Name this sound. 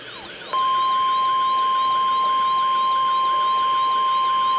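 EAS alert tone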